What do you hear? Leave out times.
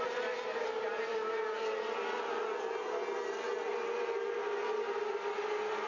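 Several micro sprint cars' 600cc motorcycle engines running at high revs as the cars circle the dirt oval, a loud, continuous engine drone whose pitch rises and falls gently as the cars pass and the drivers lift and accelerate.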